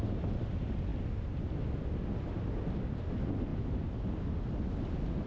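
Wind buffeting the microphone in a low, steady rumble, over the rush of rough surf breaking around the pier's legs.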